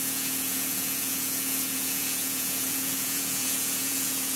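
Hypertherm Powermax 30 XP plasma cutter cutting through steel plate: a steady, loud hiss of the arc and air jet, with a constant low hum underneath.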